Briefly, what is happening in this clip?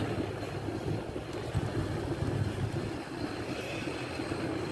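Inline skate wheels rolling over wet asphalt and concrete: a steady rumbling hiss.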